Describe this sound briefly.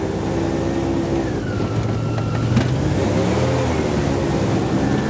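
Airboat engine and air propeller running loud and steady, the pitch rising and falling several times.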